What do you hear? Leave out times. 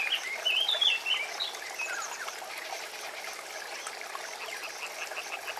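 Frogs croaking by a river.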